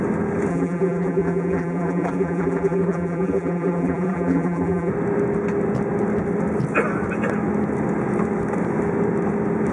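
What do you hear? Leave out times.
Cabin noise of an Airbus A319 rolling on the ground after landing.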